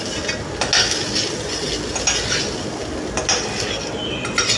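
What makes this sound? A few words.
spatula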